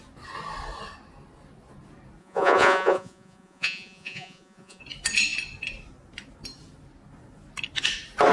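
Hand tools being handled and gathered up: a sharp clatter about two and a half seconds in, a few light ringing metal clinks, then a run of clattering near the end.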